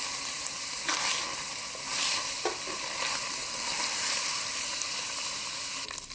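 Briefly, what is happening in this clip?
Ground beef sizzling as it browns in a stainless steel pot, stirred and broken up with a wooden spatula.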